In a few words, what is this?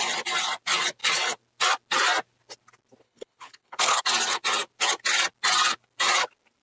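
scratching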